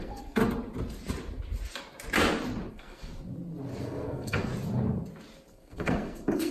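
Knocks and clicks as a KEF in-wall speaker is handled and pressed into a wooden wall panel, with softer handling noise between them; a sharp knock about two seconds in is the loudest.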